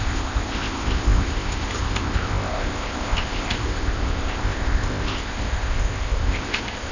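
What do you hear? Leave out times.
Garden hose water spraying up and splashing back down onto wet terrace tiles: a steady, rain-like hiss of falling water.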